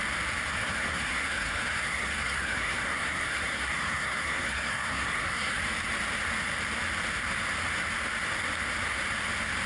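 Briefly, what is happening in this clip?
Steady rush of airflow over an exterior-mounted camera on a single-engine propeller aircraft in flight, with the engine and propeller droning underneath.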